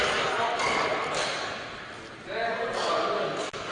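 Indistinct speech in a large hall, quieter than the surrounding coaching talk, with footsteps on a wooden court floor and a single sharp click near the end.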